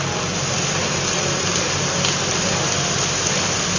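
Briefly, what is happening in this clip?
Chopped onions sizzling steadily in a frying pan over a gas burner, with a few faint ticks.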